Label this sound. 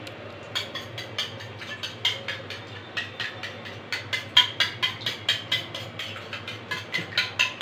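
spoon and bowl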